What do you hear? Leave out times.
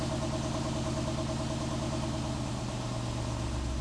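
2011 Ford Mustang GT's 5.0-litre V8 on its stock exhaust starting up and settling into a steady idle.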